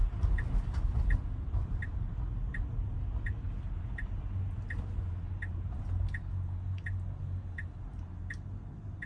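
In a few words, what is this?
turn signal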